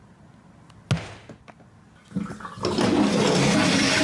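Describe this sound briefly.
Toilet flushing.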